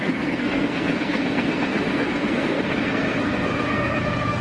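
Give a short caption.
A mixed freight train of tank cars, boxcars and covered hoppers rolling past, wheels rumbling and clattering over the rails.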